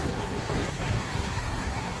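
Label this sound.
car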